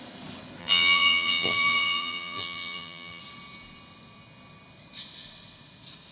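Altar bell rung at the elevation of the chalice: a loud ring about a second in that dies away slowly over a few seconds, then a softer second ring near the end.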